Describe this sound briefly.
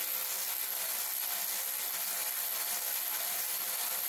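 Power ratchet spinning out the bellhousing bolts that join a 904 automatic transmission to the engine.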